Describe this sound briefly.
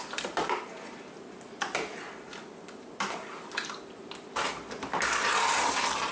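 Stirring of thickening apple-and-vanilla-pudding filling in a stainless steel pot.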